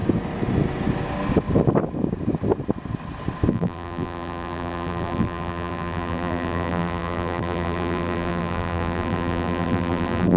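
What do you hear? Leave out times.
Heavy mobile crane's diesel engine running steadily with a constant hum.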